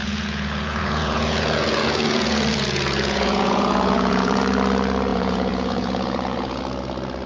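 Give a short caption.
Several de Havilland Tiger Moth biplanes' four-cylinder Gipsy Major engines and propellers flying low past one after another.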